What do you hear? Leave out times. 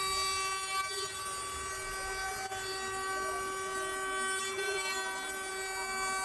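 800 W CNC router spindle at 24,000 rpm surfacing a wooden board with a facing cutter, giving a steady high whine with several overtones over the light hiss of the cut.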